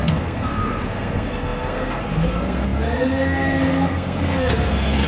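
Motor grader's diesel engine working under load, revving up about halfway through and settling back down near the end. Short beeps of a reversing alarm sound near the start.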